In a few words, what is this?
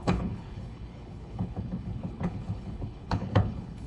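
handling noise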